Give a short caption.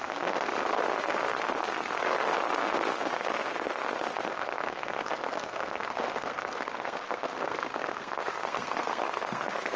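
Steady hiss of rain with many sharp crackles and pops from burning fatwood tinder.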